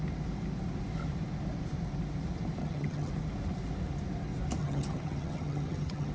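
Cabin noise of a Boeing 777 taxiing after landing: a steady low rumble from the engines and the rolling airframe, with a few faint clicks.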